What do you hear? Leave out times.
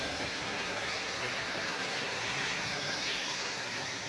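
Model train running along layout track, a steady noisy rumble of wheels and motor.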